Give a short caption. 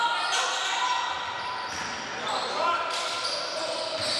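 Live basketball game sound in a large gym: the ball bouncing on the court and short high-pitched sneaker squeaks, with players and coaches calling out, all echoing in the hall.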